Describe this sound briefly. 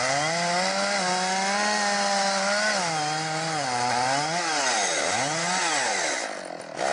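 Two-stroke chainsaw cutting into a large tree trunk, its engine pitch rising and falling continually as it works through the wood.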